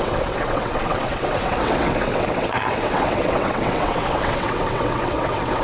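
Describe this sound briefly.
Large pan of rigatoni in water at a rolling boil, giving a steady bubbling hiss.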